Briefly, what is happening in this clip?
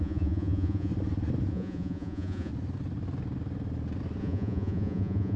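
An off-road ATV engine running steadily under way.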